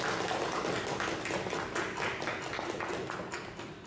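Audience applauding, dense clapping that thins and fades toward the end.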